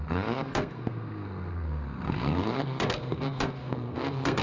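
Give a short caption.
Tuned car's engine revved repeatedly against a two-step launch rev limiter, each rev ending in a rapid burst of loud exhaust pops and bangs, with flames shooting from the tailpipe.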